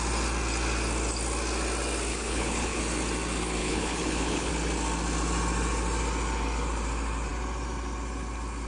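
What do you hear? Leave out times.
Massey Ferguson 385 tractor's four-cylinder diesel engine running steadily under load, pulling a cultivator through the soil.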